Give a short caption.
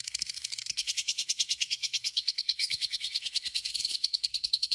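Lovebird calling. First comes a series of sharp, evenly repeated high chirps in two bouts with a short break.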